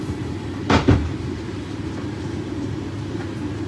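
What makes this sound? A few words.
pan lid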